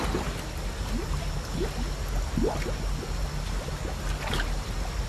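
Waterfall rushing steadily, with a few brief chirps over it.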